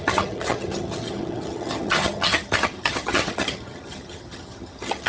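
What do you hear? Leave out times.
A tarot deck being shuffled by hand: flurries of quick card flicks and slaps, with short pauses between them.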